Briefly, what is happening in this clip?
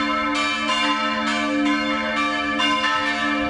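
Full peal of three swinging church bells tuned a', c'' and d'': two St. Florian bells of 1956 and a Böhler bell of 1923. Their strikes overlap in a continuous, uneven clangour over a steady low hum.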